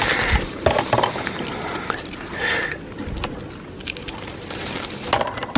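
Scattered crunches and sharp clicks of oyster shell being handled and pulled from mud by hand, with two louder clicks near the end.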